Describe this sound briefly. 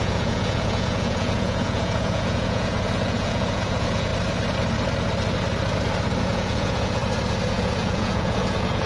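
Engine of a homemade circular-saw bench running steadily, driving the large saw blade between cuts.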